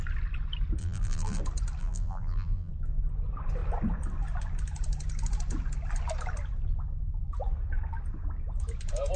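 A fishing reel being wound in against a fish on a hard-bent boat rod, its fast ticking coming in several short runs over a steady low rumble. A voice is heard briefly near the end.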